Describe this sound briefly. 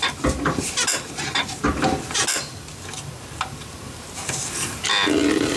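Sharp metallic clinks and taps of a ring spanner on the bleed nipple of a clutch slave cylinder as it is cracked open and nipped up during a pump-and-hold bleed.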